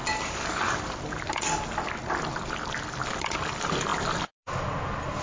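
Chicken curry bubbling in a metal wok as a spatula stirs it through the gravy, with two sharp clicks of the spatula against the pan about two seconds apart. The sound cuts off shortly before the end.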